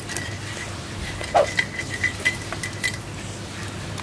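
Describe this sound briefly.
Scattered light clinks and taps of a metal serving tray and a wire grill rack being handled.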